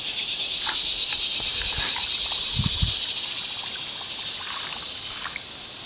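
Steady, high-pitched buzzing chorus of insects, swelling slightly and easing off near the end, with a few faint clicks and a soft low bump about two and a half seconds in.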